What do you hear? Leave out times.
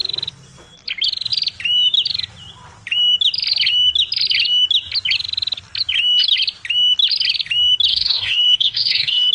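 Bird-trapping lure call of the prenjak kepala merah, a small rufous-headed songbird, calling in an agitated way.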